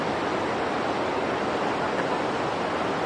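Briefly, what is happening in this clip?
Steady, even rushing noise that does not change, with no distinct calls or knocks in it.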